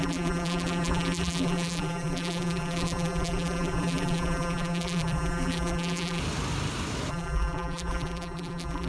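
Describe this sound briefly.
Go-kart engine running loud close by.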